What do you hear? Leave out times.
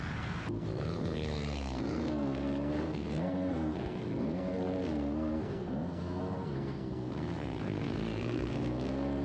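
Pit bike engines revving up and down in repeated waves as the bikes are throttled on and off, with more than one bike at times.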